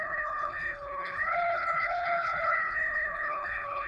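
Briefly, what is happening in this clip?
Fire truck siren heard from inside the cab.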